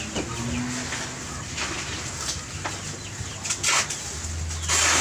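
Chickens clucking now and then in the background over a faint low hum, with a short rustle near the end.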